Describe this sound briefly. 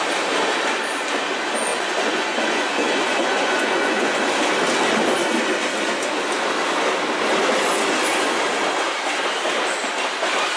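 CN freight train's cars rolling past close by, with the steady rumble of steel wheels on rail and repeated clacks as wheels cross rail joints.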